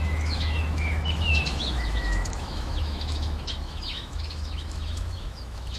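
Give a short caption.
Small garden birds, house sparrows and goldfinches, chirping and twittering, with many short high chirps throughout over a steady low hum.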